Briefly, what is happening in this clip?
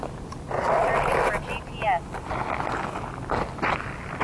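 Close handling noise from a drone being carried.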